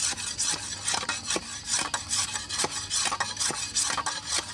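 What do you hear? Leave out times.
Steady high-pitched drone of forest insects, crickets among them, under busy rapid clicking and scraping of handwork for most of the first two-thirds.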